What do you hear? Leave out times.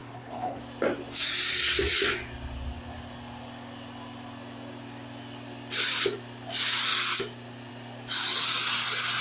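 Finish being sprayed in hissing bursts: three quick spurts.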